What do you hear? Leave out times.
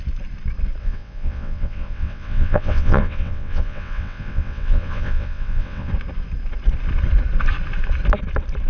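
Mountain bike rattling down a rough dirt trail at speed, with wind buffeting the GoPro's microphone and frequent sharp knocks from the bike jolting over bumps and roots.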